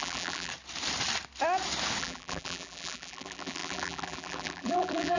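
Crumpled newspaper packing rustling and crinkling as hands dig through it and pull it out of a cardboard box, in a stream of rustles for about five seconds.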